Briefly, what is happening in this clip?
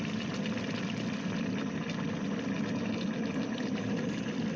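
Pot of vegetable soup at a rolling boil: steady bubbling with many small pops and crackles.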